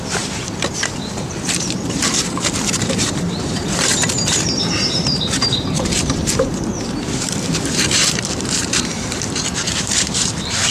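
Irregular knocks and scrapes of wood on wood as split sticks are wedged under the logs of a pole bed to level it, with birds chirping in the background.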